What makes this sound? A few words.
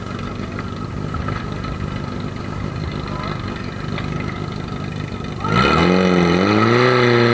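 fire pump engine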